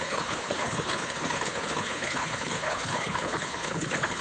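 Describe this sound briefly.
Concrete mixer truck's engine running while wet concrete pours down the discharge chute and splatters onto a bed of stones, a steady rushing noise with a few sharp knocks.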